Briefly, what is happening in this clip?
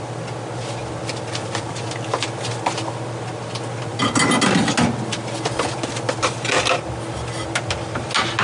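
Kitchen items being handled: scattered clicks and knocks as a frying pan is set on a glass cooktop and a ceramic bowl and kitchen scissors are moved about, over a low steady hum.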